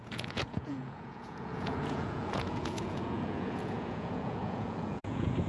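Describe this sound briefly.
A single-decker bus engine and passing road traffic, rumbling low and steady, with many sharp clicks on the microphone.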